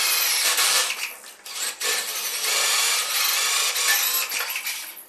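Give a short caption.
Cordless drill boring holes through a thin steel plate.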